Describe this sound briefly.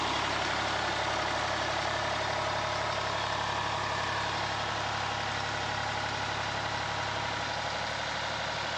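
Diesel engine of an Eicher 368 tractor running as it works through a wet, muddy field.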